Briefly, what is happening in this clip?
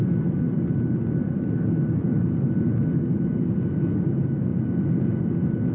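Boeing 737-900ER's CFM56-7B turbofan engines heard from inside the cabin over the wing: a steady, dense rumble with a thin, even whine on top.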